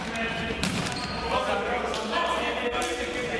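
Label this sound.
futsal ball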